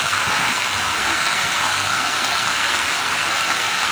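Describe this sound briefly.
Steady rush of flowing river water.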